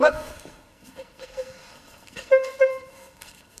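Bulb horn, a red rubber bulb on a metal horn, squeezed: a couple of faint short toots, then two louder short honks about a third of a second apart a little past halfway.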